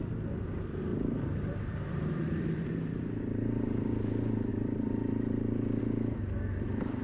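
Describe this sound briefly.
ATV engine running under way at a steady cruise, its pitch stepping up and down a few times as the rider changes speed.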